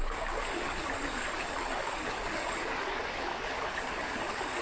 Inkūnai, Lithuania, river in the wood
Small, undisturbed, river in the wood
Utenos apskritis, Lietuva, 11 August 2022